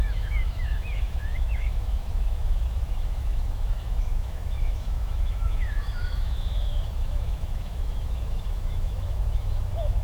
Berlin, Buch, Mittelbruch / Torfstich - wetland, nature reserve
10:00 Berlin, Buch, Mittelbruch / Torfstich 1